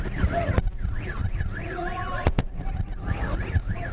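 Car alarm wailing in a fast up-and-down warble, set off by the meteor's shock wave, with a low rumble underneath and two sharp cracks a little past halfway.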